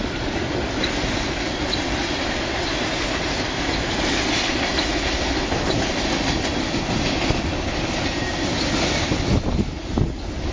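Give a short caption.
Horn of a freight train led by an EMD SD70ACE diesel locomotive, sounding a series of blasts: two long, two short.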